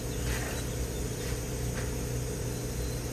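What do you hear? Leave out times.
Engine of a 2006 GMC Canyon running at a steady idle, heard close to the open throttle body. The truck is in reduced-power mode with a P2176 throttle fault, caused by a broken wire to the throttle actuator motor.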